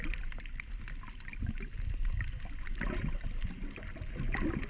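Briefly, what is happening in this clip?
Muffled underwater sound picked up through an action camera's waterproof housing: a steady low rumble and sloshing of water as the snorkeler swims, with scattered faint clicks.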